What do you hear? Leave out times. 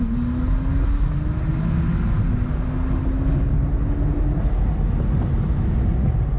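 ECU-tuned Bentley Continental GTC's 6.0-litre W12 engine accelerating hard.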